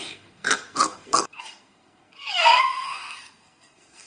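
Infant fussing: a few short, sharp vocal sounds in the first second and a half, then one longer whining cry about two and a half seconds in that dips in pitch and levels off.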